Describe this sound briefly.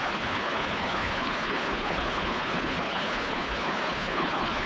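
Steady rushing wind.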